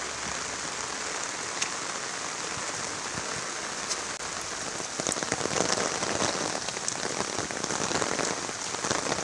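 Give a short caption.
Steady rain falling on a road and vegetation, a continuous hiss that grows louder.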